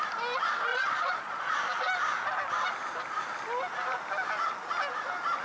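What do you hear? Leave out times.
A flock of geese honking, many calls overlapping without a break.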